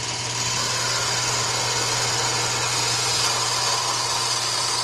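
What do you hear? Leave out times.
Logan metal lathe running steadily while its cutting tool turns down the corners of a square glued-up wooden blank, together with a vacuum hose held at the cut drawing away the fine dust.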